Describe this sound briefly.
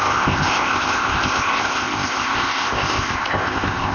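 A bicycle rolling along a paved lane, heard as a steady rush of wind on the microphone and a low rumble of tyres on asphalt.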